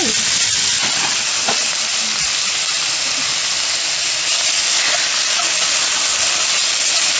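Grated potato sizzling in hot oil in a frying pan, stirred about with a spatula. The sizzle steps up a little about four and a half seconds in.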